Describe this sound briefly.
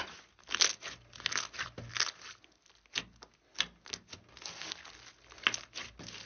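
Hands kneading, stretching and pressing a large lump of pink slime mixed with small foam beads: spells of sharp, wet crackling and popping, broken by a few short quiet pauses.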